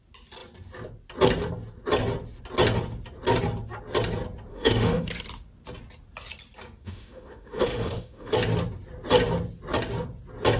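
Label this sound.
handling noise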